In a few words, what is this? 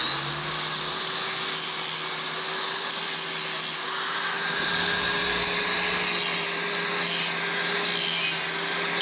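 angle grinder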